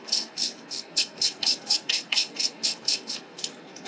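Ratcheting screwdriver clicking steadily, about five sharp clicks a second, as a screw is turned out on a small engine; the clicking stops near the end, followed by one louder click.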